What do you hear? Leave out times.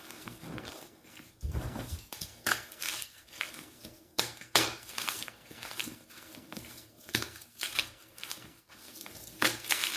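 Gloved hands crushing Picsil gym chalk.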